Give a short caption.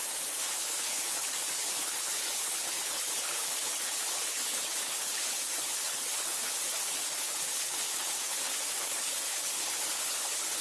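Small waterfall pouring over a rock face into a pool.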